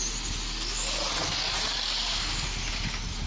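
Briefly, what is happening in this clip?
1/10-scale electric radio-controlled racing cars lapping a track: a high motor whine that swells and fades in waves as the cars pass, rising and falling in pitch as they accelerate and brake.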